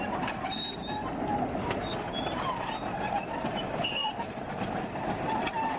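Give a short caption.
Crawler bulldozer on the move, its diesel engine running while the steel tracks keep up a steady clatter with high squeaks.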